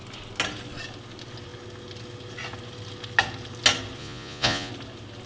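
Corn tortilla pieces frying in coconut oil in a stainless pan, a steady sizzle, with a metal utensil clacking sharply against the pan about six times as the pieces are stirred and turned.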